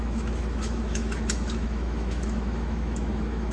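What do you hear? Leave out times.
Light, scattered metal clicks and clinks of E4OD/4R100 transmission pump parts being handled and fitted together.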